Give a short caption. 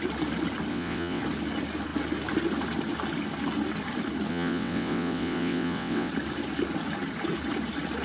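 Steady rushing of flowing water, a constant stream-like noise that holds even throughout.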